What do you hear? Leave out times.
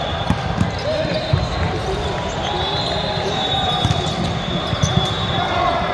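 Indoor volleyball hall during play: a continuous mix of players' shouts and spectators' voices, with repeated sharp smacks of balls being struck and bouncing. High-pitched squeaks come and go throughout.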